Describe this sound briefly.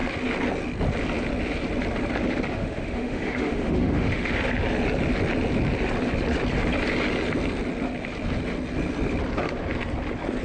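Mountain bike riding a dirt singletrack: steady rolling and rattling noise from the tyres and bike, with wind on the microphone and scattered knocks over bumps.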